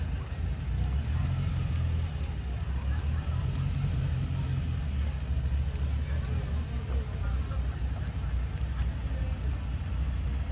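Vintage Volkswagen Beetle's air-cooled flat-four engine running as the car creeps along at walking pace, a steady low rumble.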